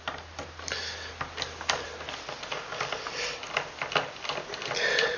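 Hand screwdriver turning out T20 Torx screws from a Kirby G4 vacuum's housing: irregular light clicks and ticks of the bit, screws and plastic casing as the screwdriver is turned and repositioned. A short squeak near the end.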